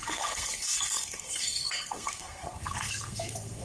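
Water splashing and sloshing in a plastic tub as raw duck carcasses are moved and lifted out of it, with scattered small splashes and drips.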